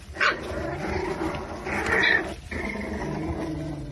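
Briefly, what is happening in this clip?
A litter of five-week-old micro exotic bully puppies yipping and whimpering as they tumble over each other, in many short overlapping high cries.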